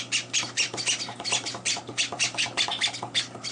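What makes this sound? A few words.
Java sparrow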